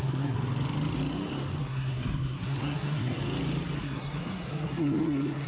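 A vehicle engine idling steadily, a low even drone that holds one pitch, with a brief higher tone about four and a half seconds in.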